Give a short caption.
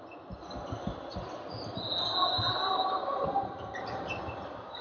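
Basketball bouncing on a hardwood gym floor among players' footsteps during live play, with several short high squeaks and some background voices.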